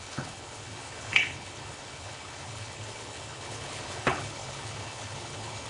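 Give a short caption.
Vegetables sizzling gently in a frying pan, a steady soft hiss, with a few sharp clicks of a metal slotted spoon against the pan.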